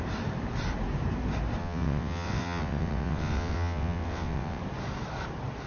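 Pencil scratching on paper in short, irregular strokes while sketching small tree branches.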